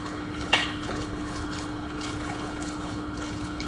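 A spatula mixing spiced chicken mince in a glass bowl: faint stirring and squishing, with one sharp tap against the glass about three-quarters of a second in, over a faint steady hum.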